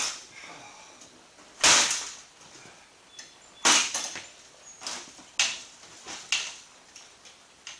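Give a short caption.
Metal clattering and banging as a motorcycle scissor lift and wheeled dolly are shoved and set down on a concrete floor against a fallen motorcycle.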